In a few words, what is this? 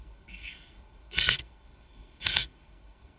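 airsoft gun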